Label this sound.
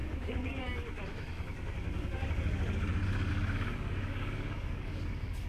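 voices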